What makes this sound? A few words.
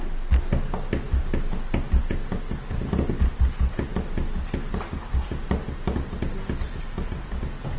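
taps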